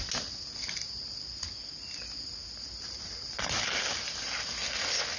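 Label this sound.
cassava harvesting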